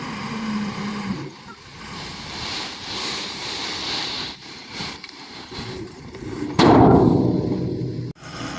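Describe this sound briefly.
Tipper truck engines running while the trucks unload stone dust, with three loud bangs, and the sound breaks off abruptly a few times.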